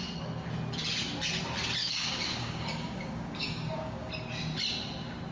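Birds calling: a run of short, high-pitched, harsh chirps and squawks in several bunches, loudest a little over one and a half seconds in, over a faint steady low hum.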